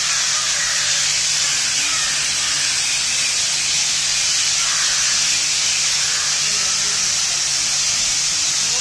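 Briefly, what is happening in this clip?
Steady hiss of water spraying from a dandelion hemisphere fountain nozzle and splashing into its pool, with a low steady hum underneath. Faint, indistinct voices come and go over it.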